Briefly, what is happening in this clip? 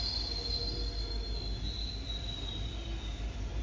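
Passenger coaches of a departing train rolling slowly past, their wheels rumbling steadily on the rails.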